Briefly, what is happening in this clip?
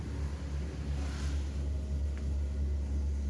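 Bulgur pounding machine running: two heavy grinding wheels rolling round a tub of wheat, driven by a motor, giving a steady low rumble and hum.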